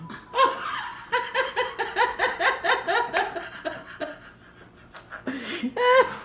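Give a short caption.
People laughing at a table, in rapid pulsed bursts.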